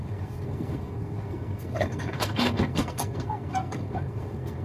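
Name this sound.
mallet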